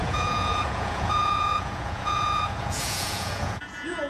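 Heavy vehicle's reversing alarm beeping three times, about once a second, over a low engine rumble, followed near the end by a short burst of hissing air.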